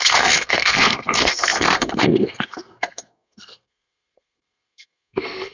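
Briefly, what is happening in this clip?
2014 Donruss baseball card pack's plastic wrapper being torn open and crinkled by hand.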